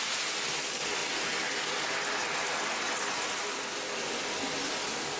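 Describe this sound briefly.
Bean broth hitting a hot frying pan of fried onion and tomato paste.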